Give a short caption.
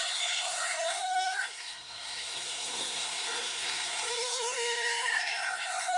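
Compact trim router with a roundover bit cutting along the edges of a pressure-treated pine post, rounding them over.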